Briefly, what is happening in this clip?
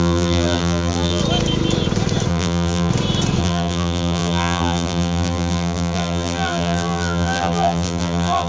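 A running bull's hooves clopping on a dirt road, over the steady running of motorcycle engines close behind, with men shouting at intervals.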